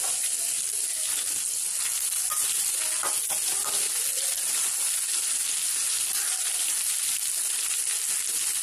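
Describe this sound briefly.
Marinated chicken pieces sizzling steadily as they fry in shallow oil in a metal pan.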